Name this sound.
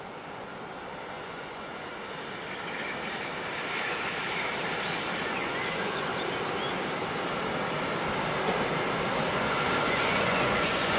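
freight train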